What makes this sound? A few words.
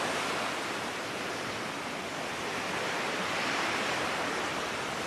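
ocean waves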